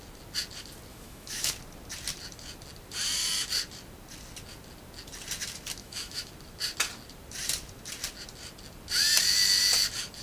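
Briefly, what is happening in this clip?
LEGO Mindstorms NXT robot's electric motors whirring in short spurts as it tilts and turns a Rubik's cube, mixed with plastic clicks and clacks from the cube and the LEGO parts. A few longer, louder whirs stand out.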